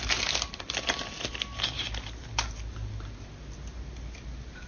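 Thin clear plastic bag crinkling and rustling in the hands, loudest right at the start and thinning to faint crinkles and ticks after about two seconds.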